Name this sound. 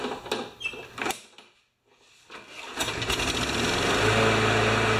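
lawn mower engine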